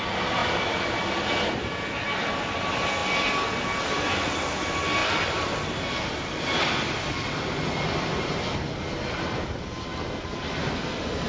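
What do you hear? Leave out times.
Airbus A321neo's CFM LEAP-1A turbofan engines spooling up to takeoff thrust.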